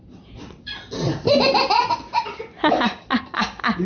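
A young child laughing out loud. It starts about a second in with a long, high laugh and ends in a quick run of short ha-ha bursts.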